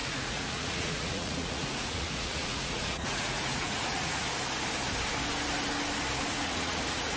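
Steady, dense hiss of a heavy storm. About three seconds in it cuts to a hailstorm: the steady rush of hail falling on a street and lawn, with a faint hum near the end.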